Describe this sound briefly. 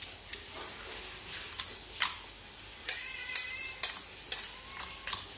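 A metal spoon and wooden chopsticks clink and scrape against a stainless steel bowl as seasoned fish pieces are stirred, in many quick taps.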